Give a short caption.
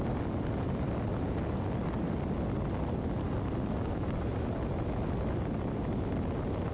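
Steady wind rush and buffeting on a motorcycle-mounted camera's microphone, with the motorcycle's road noise beneath, while riding at a constant cruising speed.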